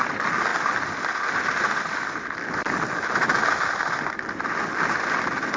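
Volkl Kink skis running over firm, chunky snow: a steady scraping rush of the skis on the hard surface.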